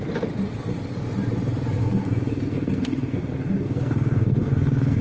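Engine hum from a passing motor vehicle that grows louder about four seconds in, with a few faint clicks over it.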